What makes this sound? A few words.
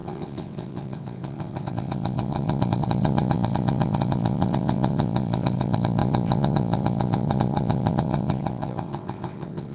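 motorcycle engine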